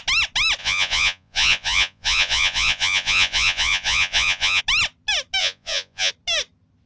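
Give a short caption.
Crakes calling in fast runs of repeated squeaky, arched notes, each run stopping abruptly with short silent gaps between runs: a looped lure-call recording used to draw paddy-field crakes in.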